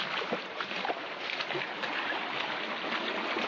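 Shallow creek water running over sandstone, with splashing footsteps as hikers wade and step through it.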